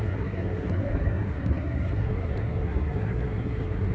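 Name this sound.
ship engine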